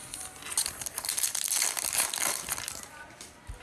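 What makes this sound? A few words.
card pack wrapper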